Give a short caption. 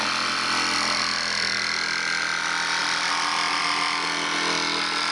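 Cordless jigsaw cutting a straight line through the sheet-steel roof of a Mercedes Sprinter van. After a few short knocks and a brief burst.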